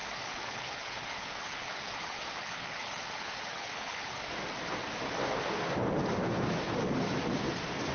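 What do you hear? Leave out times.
Steady rain falling during a thunderstorm.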